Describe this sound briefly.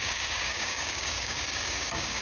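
Cauliflower and potatoes sizzling as they fry in a pan with no water added, a steady hiss, with scattered sharp clicks of a metal fork stirring against the pan.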